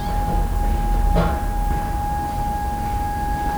Hiddenseer Str., Berlin, Germany - The Hinterhof from my 3rd floor window. Monday, 3 days after Covid-19 restrictions
The Hinterhof is eerily quiet. It's as if many of those living here don't exist. Maybe they've gone away. I'm not hearing children any more. This tone is often present and sounds no different from always (it is an accidental wind flute from one of the external pipes from the heating system) but it's detail is more apparent with less urban rumble. There's a slightly harmonic hiss associated with it hasn't been clear till now. Also the city's sub bass is more audible. Interesting which sounds are revealed when normal acoustic backdrop changes. There also more sirens, presumably ambulances.